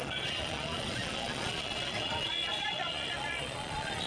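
Busy street hubbub: many people talking over one another, mixed with road traffic from rickshaws and other vehicles, at a steady level.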